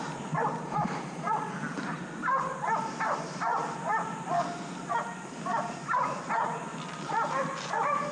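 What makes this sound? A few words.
dog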